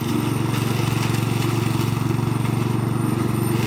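A walk-behind brush cutter's 7 hp Chinese-made Asahi four-stroke petrol engine running steadily under load as its belt-driven blade chops through brush.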